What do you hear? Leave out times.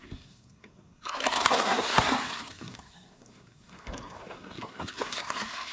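A hooked bass splashing and thrashing at the water's surface beside the boat.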